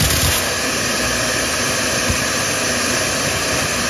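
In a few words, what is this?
vacuum cleaner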